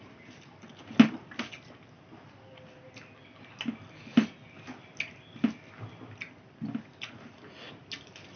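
Close-up eating sounds: wet mouth smacks and clicks of chewing rice and greens, coming irregularly, with louder smacks about one and a half seconds in and again about four and a half seconds in.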